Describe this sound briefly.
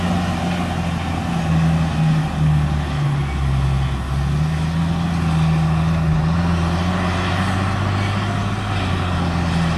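Diesel engine of a Bell 4206D scraper tractor pulling a loaded pull scraper, running steadily with its pitch wavering up and down under load.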